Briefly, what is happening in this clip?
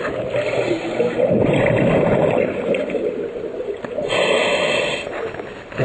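Scuba regulator breathing underwater.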